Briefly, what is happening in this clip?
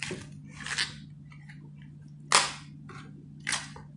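Crisp snaps and cracks of outer leaves being pulled off a wet red cabbage by hand, about eight sharp snaps at irregular intervals, over a steady low hum.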